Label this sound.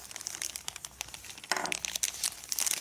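plastic bag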